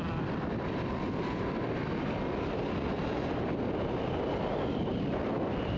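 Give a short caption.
Kasinski Comet GTR 650 V-twin motorcycle riding along at speed on its stock exhaust, its engine mostly buried under steady wind noise buffeting the helmet-mounted microphone.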